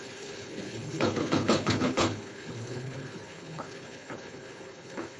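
Chopped onions sizzling in hot ghee in a nonstick frying pan while a wooden spatula stirs them. The spatula knocks and scrapes against the pan in a quick cluster from about a second in, then gives a few single taps.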